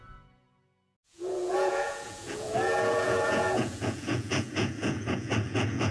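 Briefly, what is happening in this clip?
Steam locomotive whistle giving two short blasts.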